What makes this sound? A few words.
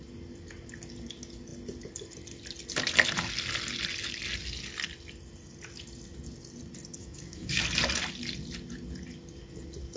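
pouring liquid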